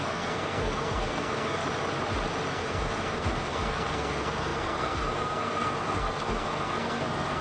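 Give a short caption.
BMW E39 M5 idling while its newly fitted electric auxiliary fan runs at speed in front of the radiator, a steady rush of air over the engine's idle with a faint thin whine. The new fan running on power is the sign that the failed auxiliary fan fault is fixed.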